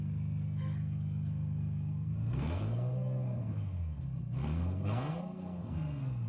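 Nissan 370Z's 3.7-litre V6 idling, then revved twice, each rev rising and falling over about two seconds before it settles back to idle.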